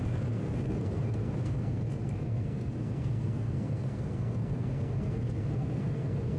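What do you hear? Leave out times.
Jet engines of an Embraer E170 heard inside the cabin, running with a steady low rumble.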